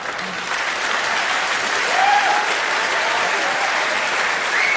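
A studio audience applauding, with the clapping swelling slightly about two seconds in.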